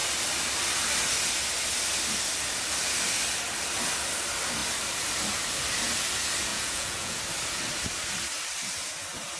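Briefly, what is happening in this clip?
Steam locomotive letting off steam.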